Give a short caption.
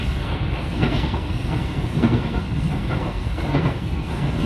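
JR 205 series electric train running on the line, heard from inside the lead cab car: steady wheel-on-rail running noise with rail-joint clicks now and then.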